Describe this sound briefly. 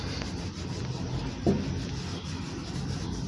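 Small applicator pad rubbed back and forth over a car's plastic windshield cowl grille, a continuous scratchy rubbing of many quick short strokes as protectant dressing is worked into faded plastic.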